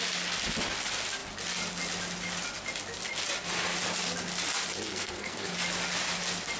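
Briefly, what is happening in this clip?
Clear plastic packaging crinkling and cotton fabric rustling as a suit piece is unwrapped and spread out by hand.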